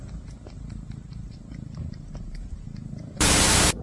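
A cat purring, a low, steady rumble close to the microphone. Near the end, a sudden, loud burst of hiss lasts about half a second.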